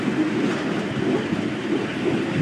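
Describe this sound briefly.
Battery-powered ride-on miniature railway train running along its narrow-gauge track: a steady rumble and clatter of small wheels on the rails.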